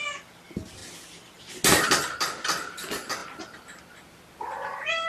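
A kitten meowing twice, one short high mew near the start and another near the end, as it is roused and handled. About one and a half seconds in comes a burst of loud rustling and clicking lasting over a second.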